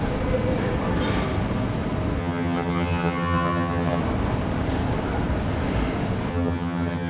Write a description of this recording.
"Round noon with sun and dog in the time of COVID19" Soundscape, Chapter XXV of Ascolto il tuo cuore, città, Saturday March 22th 2020. Fixed position on an internal terrace at San Salvario district Turin, eighteen days after emergency disposition due to the epidemic of COVID19. Start at 11:41 a.m. end at 00:43 a.m. duration of recording 1h'01’30”.